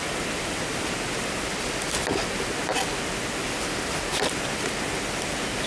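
A steady hiss, with three sharp knocks about one and a half, two and a half and four seconds in.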